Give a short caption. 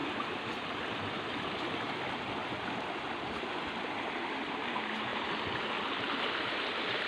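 Shallow river water rushing over and between rocks, a steady, even rush.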